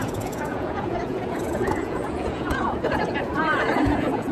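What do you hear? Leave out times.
Voices chattering in a busy market stall area.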